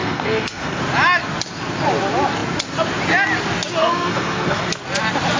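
Men's voices calling out over a steady hum of street traffic, with sharp taps about once a second.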